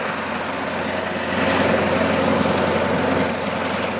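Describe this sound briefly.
EMD GP38-2 diesel-electric locomotive's 16-cylinder two-stroke 645 engine running as it pulls a string of covered hoppers at close range.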